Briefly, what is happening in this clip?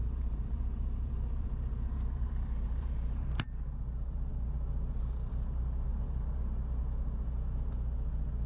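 Semi-truck's diesel engine running steadily, a low even drone heard from inside the cab.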